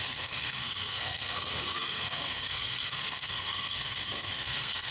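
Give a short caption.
Chicken pieces sizzling in a frying pan, a steady hiss throughout.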